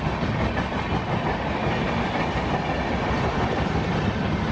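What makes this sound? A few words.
passing train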